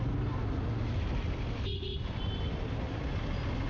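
Motorcycle engine running under way, with steady road and wind noise in traffic. A vehicle horn toots once, briefly, about halfway through.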